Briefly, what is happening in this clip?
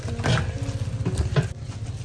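Plastic-gloved hands scooping and working steamed sticky rice in a stainless steel bowl: soft rustling and squishing, with several sharp clicks and knocks against the bowl.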